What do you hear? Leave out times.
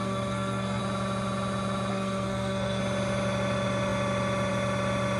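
KitchenAid cordless 7-speed hand mixer running quietly with its beaters spinning free in the air, a steady motor hum and whine.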